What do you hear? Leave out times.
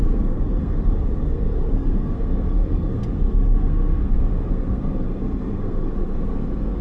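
Steady road and engine noise of a car driving, heard from inside the cabin.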